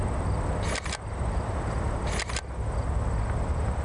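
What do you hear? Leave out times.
Wind buffeting the microphone, a steady loud low rumble throughout.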